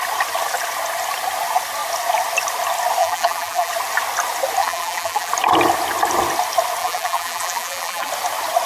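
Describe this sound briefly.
River water rushing over rocks, heard underwater: a steady churning hiss of current and bubbles with scattered pops and gurgles.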